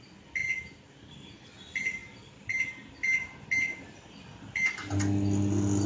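Samsung microwave oven keypad beeping six times as the cook time is set to four minutes, then the oven switching on a little after four and a half seconds in and running with a steady low hum.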